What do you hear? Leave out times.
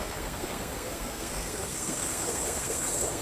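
Crickets singing.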